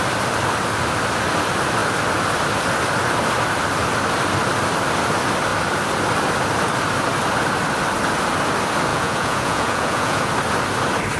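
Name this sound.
hailstorm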